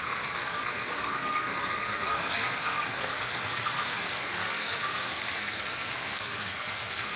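TYCO HO-scale model freight train running past on sectional track: the Alco C-430 locomotive's motor and the freight cars' wheels make a steady rolling rush with a faint high whine.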